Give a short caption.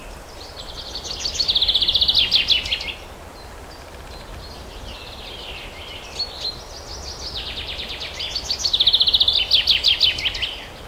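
Birdsong.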